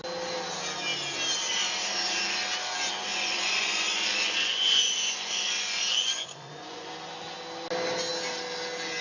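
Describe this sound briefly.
Table saw ripping wooden boards along its fence: the motor's running tone sags and recovers as the blade bites into each board, over a steady hiss of cutting. The sound breaks off abruptly and resumes several times.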